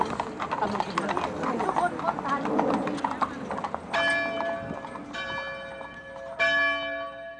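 Horse hooves clip-clopping on a paved street, then, a little past halfway, a church bell starts ringing: three strikes a little over a second apart, each one ringing on into the next.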